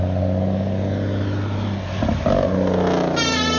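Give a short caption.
Semi trucks' diesel engines running heavily as the convoy passes.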